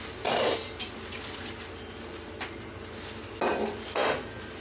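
Stainless steel pot clanking against the metal grates of a gas range: one clatter about half a second in, then two more close together near the end.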